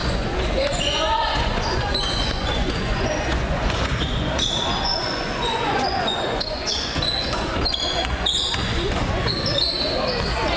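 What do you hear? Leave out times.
A basketball being dribbled on a hardwood gym floor during a game, among players' and spectators' shouts, with the sound echoing in the large hall.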